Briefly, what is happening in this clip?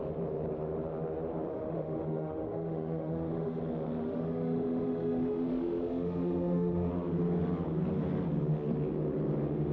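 Several speedway motorcycles with 500 cc single-cylinder engines racing on a dirt oval. Their engines run loud and continuously, the pitch wandering up and down as the riders work the throttle through the bends.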